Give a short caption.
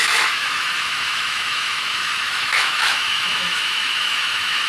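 Motorized plastic toy trains crashing onto a pile of derailed trains.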